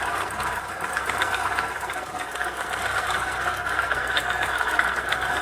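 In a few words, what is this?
car engine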